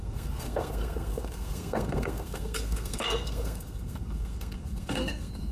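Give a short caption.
Metal clinks and clanks from a car's front subframe and its parts being handled: scattered sharp knocks.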